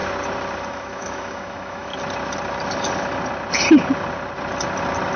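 Dry rolled oats shaken and poured by the handful from a plastic jar, a few short dry rustles and rattles over a steady hum. A brief vocal sound about three and a half seconds in.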